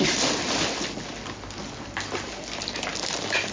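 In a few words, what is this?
plastic bag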